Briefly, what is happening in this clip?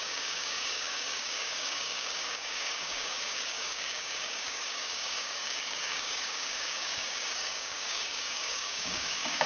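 Chana dal (split chickpeas) steadily sizzling in oil and spices in a hot pan, fried down before water is added.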